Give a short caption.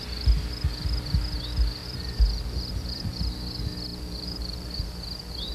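Insects chirping faintly in a steady, high-pitched, evenly pulsing trill. Scattered low, dull thumps sit underneath.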